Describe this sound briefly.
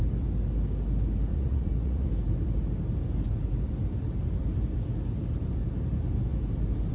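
Steady cabin noise of an Airbus A320-family jet airliner on approach to land: the even rush and rumble of engines and airflow, heaviest in the low end, heard from a window seat.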